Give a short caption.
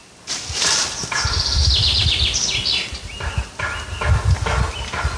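Irregular knocks, cracks and rustling from someone up in a tree fitting a wooden swarm trap among the branches.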